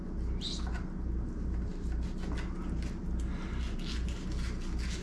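Fillet knife working between the skin and meat at the tail of a speckled trout fillet on a cutting board: a run of faint short scrapes over a steady low hum.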